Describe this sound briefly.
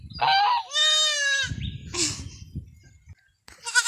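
Baby goats bleating over and over: high-pitched calls that rise and fall, about eight in all.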